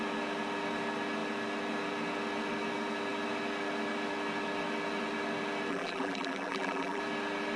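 Optimum D180x300 mini metal lathe running with its chuck spinning: a steady machine whine with several held tones over a hiss, unchanging throughout.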